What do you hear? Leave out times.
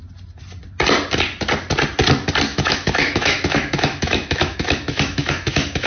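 A deck of oracle cards being shuffled by hand.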